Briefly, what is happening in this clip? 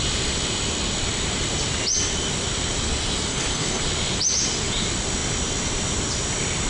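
Outdoor woodland ambience: a steady high-pitched insect drone.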